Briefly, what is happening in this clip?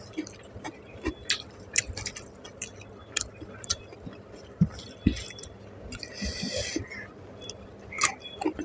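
Close-miked chewing of rice and fish curry eaten by hand.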